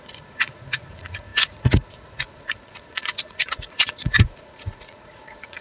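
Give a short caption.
Rubber bands being stretched and snapped around a smartphone, heard as a string of sharp snaps and clicks against the phone body. The bands clamp the newly glued replacement screen.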